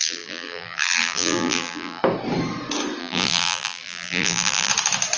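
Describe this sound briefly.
Hot glue gun's trigger clicking as glue is squeezed onto small MDF board pieces, mixed with sharp knocks of the boards being handled on a table.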